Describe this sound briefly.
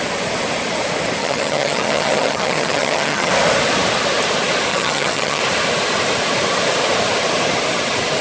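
Sea surf: small waves breaking and washing up onto a sandy beach, a steady rushing noise with no distinct breaks.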